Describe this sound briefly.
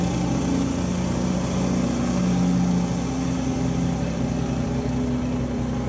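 Loaded logging truck's diesel engine running steadily on a hill road.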